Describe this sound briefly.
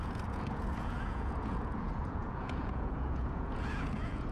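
Steady low rumble of wind on the microphone and water moving around a kayak's hull, with a few scattered light clicks and knocks.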